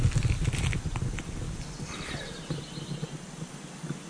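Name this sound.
wind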